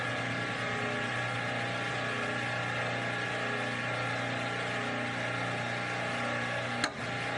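Hydraulic press running with a steady mechanical hum as its ram crushes an aerosol can, with one sharp crack about six and a half seconds in.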